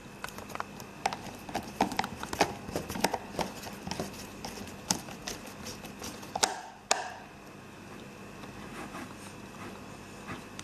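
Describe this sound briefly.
Hand screwdriver turning a screw into the mini chainsaw's plastic guard.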